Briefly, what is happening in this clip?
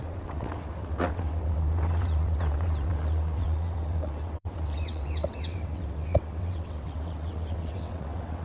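Footsteps on sandy shore ground, faint and irregular, over a low steady rumble.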